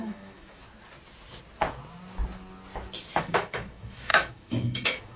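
Light clinks and knocks of dishes and cutlery on a metal serving tray, a handful of scattered strikes through the middle and latter part.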